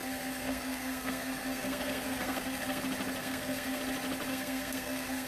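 Osborne 1's 5.25-inch floppy disk drive formatting a disk: the spindle turning with a steady hum while the head works track by track in a fast, even mechanical patter, with one sharper click about four and a half seconds in. The drive is running properly on a spindle bearing swapped in from a donor drive after its own had seized.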